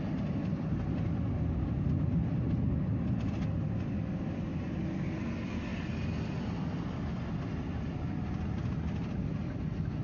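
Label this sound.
vehicle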